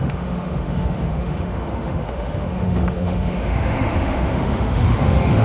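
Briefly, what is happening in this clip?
Road traffic on a slushy, snow-covered city street.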